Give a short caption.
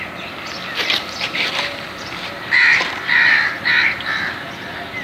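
Bird calls.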